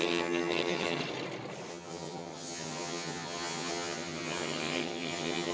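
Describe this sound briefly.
Sonny's tunnel car wash heard from inside the car: cloth brushes scrubbing over the body and water jets spraying onto the glass, a steady rushing noise.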